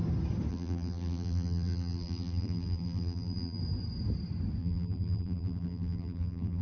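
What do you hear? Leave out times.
Empty freight flat wagons rolling past with a steady rumble of wheels on rails.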